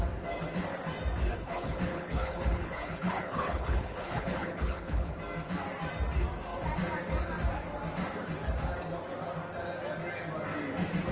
Mun Mueang Rd, Tambon Si Phum, Amphoe Mueang Chiang Mai, Chang Wat Chiang Mai, Thailand - Muay Thai fights
Muay Thai fights in Chieng Mai Boxing Stadium part one - first fight
จังหวัดเชียงใหม่, ประเทศไทย, 7 January 2017, ~20:00